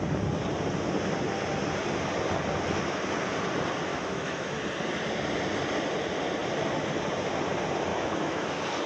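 Surf breaking and washing up a sandy beach: a steady rushing noise with no let-up.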